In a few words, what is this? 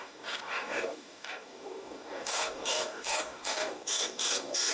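woodcutting tool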